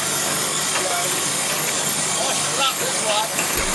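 Truck engine running steadily as it powers a truck-mounted crane lifting a load, with faint voices over it.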